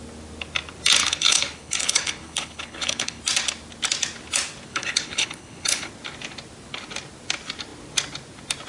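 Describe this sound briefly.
Irregular light clicks and taps of small saddle-clamp parts on a bicycle seatpost head being fitted and adjusted by hand, with a few sharper clicks among them.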